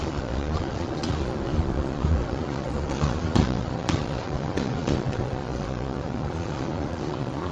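Boxing gloves striking an opponent's gloved guard during sparring: a series of irregular sharp slaps, the loudest around the middle, over a steady rushing background noise.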